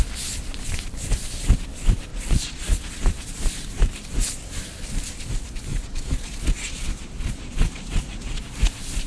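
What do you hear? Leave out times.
Bodywork on a chiropractic treatment table: irregular soft low thuds with rustling of clothing and padding.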